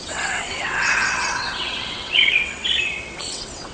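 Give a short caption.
Chicks peeping: clusters of short, high-pitched cheeps repeated on and off, over faint outdoor background noise.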